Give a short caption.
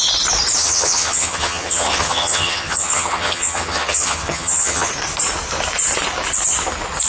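Birds chirping.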